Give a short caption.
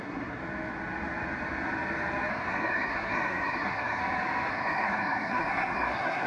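Electrotren H0-scale model of a RENFE class 443 electric multiple unit running along the layout track: a steady motor whine with wheels rolling on the rails, getting louder and rising slightly in pitch as the train speeds up and comes past.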